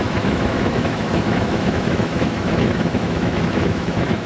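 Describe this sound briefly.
Wind buffeting the microphone over the steady running of a Honda Gold Wing GL1800's flat-six engine at cruising speed.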